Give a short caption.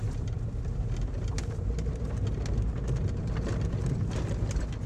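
A car driving along a rough gravel road, heard from inside the cabin: the engine hums low while the tyres crunch over the gravel with frequent small clicks and knocks.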